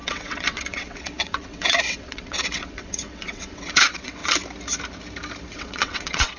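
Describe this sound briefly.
A ring of keys jangling as a key is put into and turned in the reset lock of a Fire-Lite BG-12L manual fire alarm pull station, with several sharp metallic clicks.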